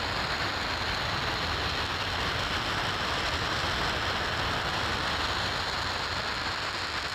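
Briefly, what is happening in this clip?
RS-25 liquid-hydrogen/liquid-oxygen rocket engine firing steadily on a test stand during a long-duration hot-fire: an even, unbroken rush of noise with a deep rumble underneath.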